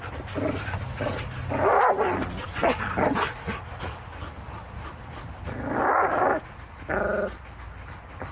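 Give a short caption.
Two Belgian Malinois vocalizing in short bursts while biting and tugging a hanging rope toy.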